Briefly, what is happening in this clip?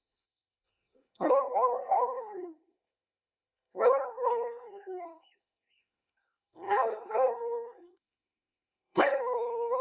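English beagle barking.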